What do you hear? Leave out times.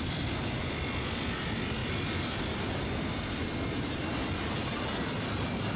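CSX double-stack intermodal freight train's well cars rolling past close by: a loud, steady rumble of steel wheels on rail.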